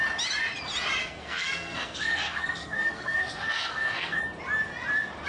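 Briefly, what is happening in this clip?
Many parrots calling at once: overlapping shrill squawks mixed with rapid runs of short repeated chirps.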